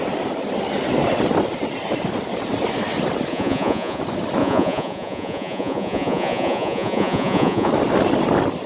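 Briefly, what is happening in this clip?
Curtain-sided freight wagons rolling past close by at speed: a loud, steady rumble of steel wheels on rail.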